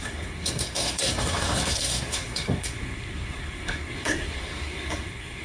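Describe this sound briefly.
A metal fork clinking and scraping against a ceramic plate while twirling spaghetti. The small clicks come at uneven intervals.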